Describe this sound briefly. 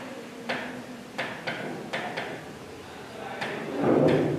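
Marker writing on a board: a string of short, sharp stroke and tap sounds as letters are drawn.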